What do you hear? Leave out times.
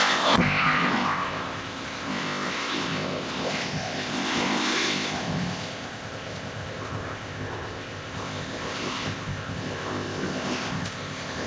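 Several enduro dirt bike engines revving up and down, with the pitch rising and falling again and again as the bikes are worked over rough ground.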